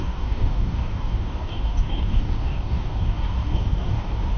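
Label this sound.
bird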